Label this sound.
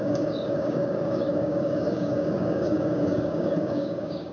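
hammer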